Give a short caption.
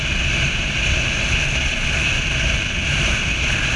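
Motorcycle riding at steady highway speed: a constant drone of engine and tyres mixed with wind rushing over the microphone.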